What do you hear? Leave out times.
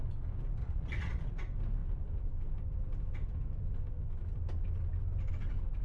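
Bus driving along a city street, heard from inside: a steady low engine and road rumble with frequent short rattles and clicks, and a faint whine that rises and falls with the bus's speed.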